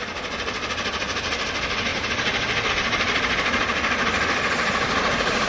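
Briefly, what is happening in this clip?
Three coupled 4-6-2 steam locomotives, LNER A1 60163 Tornado, BR Britannia 70000 and LNER A4 60019 Bittern, running through as a triple header with their carriages.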